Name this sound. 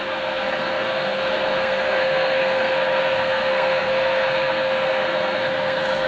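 CB radio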